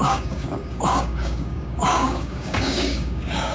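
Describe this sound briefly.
A man breathing hard from exertion.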